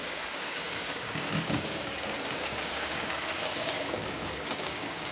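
Model 'Britannia' Class steam locomotive No.70013 'Oliver Cromwell' running along the track of a model railway layout: a steady whirr from its small electric motor and wheels, with scattered light clicks.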